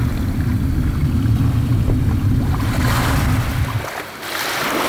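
Underwater water noise: a low rumble that stops abruptly about four seconds in, overlapped and followed by a rising hissing rush of water.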